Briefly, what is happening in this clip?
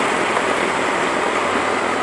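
Steady wind and road noise from a roof-mounted camera on a moving 1990 Mazda Miata, with the engine's pitch rising and falling faintly underneath.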